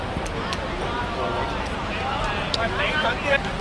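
Several people's voices talking and calling out over a steady low outdoor rumble, with someone saying "yeah" and laughing near the end.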